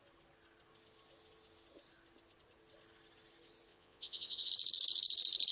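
An insect's loud, rapidly pulsed buzzing trill, about a dozen pulses a second, starting about four seconds in and cutting off just before the end, over faint high insect ticking.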